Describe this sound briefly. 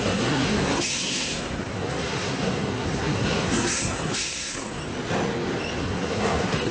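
Freight train's autorack cars and a boxcar rolling slowly past: a steady rumble of steel wheels on rail, with high-pitched wheel squeal that comes and goes several times.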